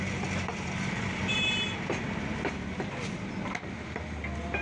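Cleaver blade striking beef on a wooden log chopping block: several sharp, separate knocks, over a steady low rumble.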